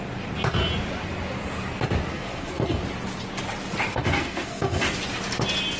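A large butcher's knife chopping goat meat on a wooden log chopping block: six sharp chops at uneven intervals.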